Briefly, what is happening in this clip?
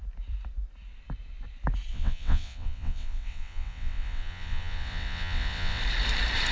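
Mountain-bike tyres rattling and knocking over rough concrete at speed, with wind buffeting a helmet-mounted camera's microphone; the rushing hiss builds as the bike gathers speed.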